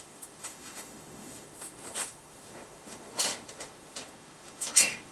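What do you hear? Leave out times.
Light metallic clicks and scrapes of a sheet-metal drip tray being handled and seated in its slot under the oven.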